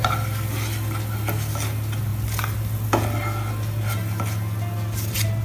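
Hot oil sizzling in a nonstick pan as fried arvi-leaf and urad dal fritters are lifted out with a wooden spatula, which scrapes and knocks against the pan several times. A steady low hum runs underneath.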